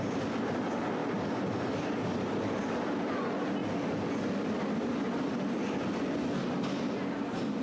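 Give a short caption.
Rome Metro Line A train pulling out of the station and running past along the platform: a steady, loud rumble of wheels on rail.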